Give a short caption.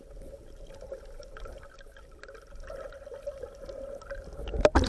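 Water sloshing and splashing close to the microphone, with irregular knocks and a steady hum underneath.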